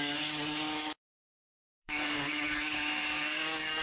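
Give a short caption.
A pneumatic power tool running continuously with a steady whine, its pitch shifting slightly now and then.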